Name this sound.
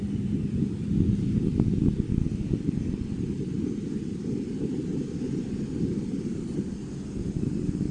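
rumble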